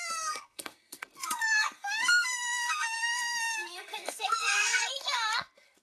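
A person's voice putting on a long, drawn-out wail of crying, acted tantrum crying for a doll character being refused a toy. A few sharp clicks about a second in.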